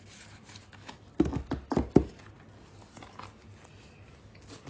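A clear plastic zip cash envelope being handled on a wooden table: a quick cluster of crinkles and knocks about one and a half seconds in, then faint rustling.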